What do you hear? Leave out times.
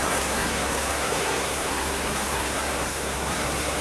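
Narrowboat under way: a steady low engine hum under a constant rushing noise.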